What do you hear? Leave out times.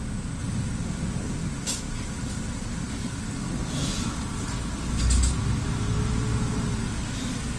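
Interior ride noise of a city bus on a wet road: a steady low rumble from the drivetrain and tyres, with a few short sharp clicks and knocks from the cabin.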